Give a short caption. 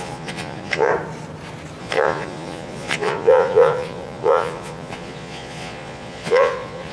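A dog barking repeatedly: about ten short barks at irregular intervals, some in quick pairs.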